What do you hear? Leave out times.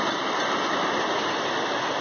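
Steady rushing of surf washing onto the beach, stepping down in level a couple of times.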